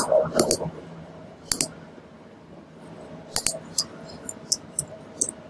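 About a dozen sharp clicks from a computer mouse and keyboard, several in quick pairs, over a faint steady hum.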